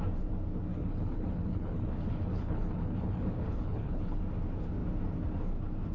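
Diesel engine of a tracked earthmoving machine running steadily at working speed, a loud low drone, with a brief rattle right at the start.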